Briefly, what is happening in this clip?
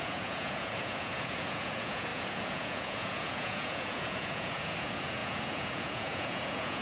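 Mountain waterfall pouring down a granite chute into a rocky pool: a steady, unbroken rush of falling water.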